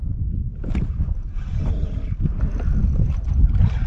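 Wind rumbling on the microphone and water lapping against a fishing kayak's hull, with many small knocks.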